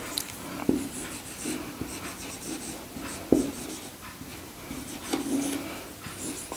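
Writing by hand: short scratching pen strokes, broken by about four light taps as the tip touches down.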